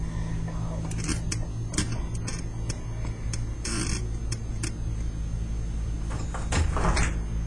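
Steady low electrical hum, with scattered faint clicks and short rustles over it.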